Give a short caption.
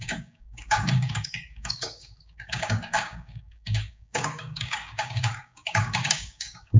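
Typing on a computer keyboard: quick runs of key clicks broken by short pauses.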